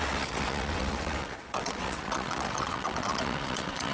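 Low steady hum of a car engine at a petrol pump for about two seconds, then a run of light clicks and knocks.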